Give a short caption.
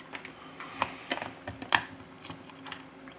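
Metal opening tool prying and scraping under the broken back glass of an iPhone XS Max: irregular small clicks, taps and scrapes, a few sharper clicks among them, over a faint steady hum.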